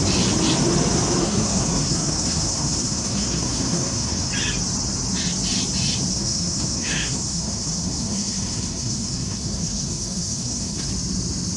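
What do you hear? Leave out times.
Steady high-pitched chorus of evening insects, with a few short chirps in small clusters over it and a faint low hum underneath.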